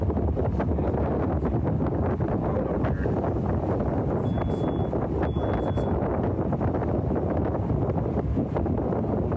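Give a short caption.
Wind buffeting the microphone on the deck of a warship under way at sea. It makes a loud, steady rush of noise that hardly changes.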